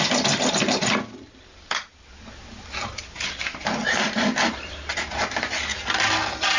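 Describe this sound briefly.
Irwin hand saw cutting through a white PVC water pipe with back-and-forth strokes.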